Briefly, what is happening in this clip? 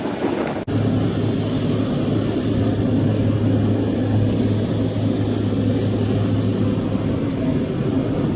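Wind buffeting the microphone over sea noise while a glass-bottom catamaran motors past.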